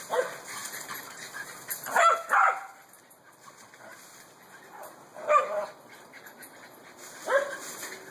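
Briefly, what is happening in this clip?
Dogs barking.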